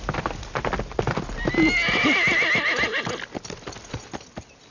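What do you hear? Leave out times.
Horse galloping, fast hoofbeats.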